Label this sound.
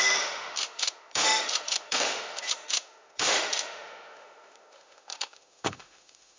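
shotgun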